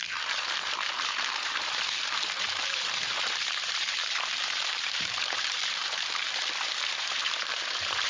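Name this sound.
water hydrant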